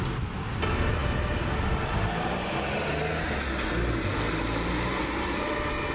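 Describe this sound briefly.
Road vehicle engines.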